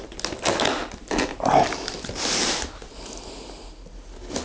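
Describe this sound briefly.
Cardboard shipping box being opened by hand: security tape crinkling and tearing.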